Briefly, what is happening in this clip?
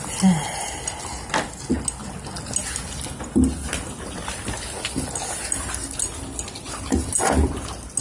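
Puppy gnawing on a raw chicken drumstick, bone and all: irregular wet crunches and clicks of teeth on meat and bone.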